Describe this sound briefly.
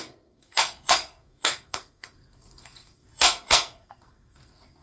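Hard plastic toy guns clacking and clicking as they are picked up, handled and set down in a pile.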